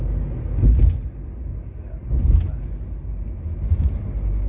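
Car cabin noise while driving: a steady low rumble of the engine and tyres, louder about a second in and again near two and a half seconds.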